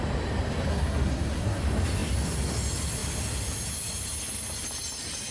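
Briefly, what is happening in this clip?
Freight cars of a passing train rolling by close at hand: a steady rumble of steel wheels on rail with clicking over the joints.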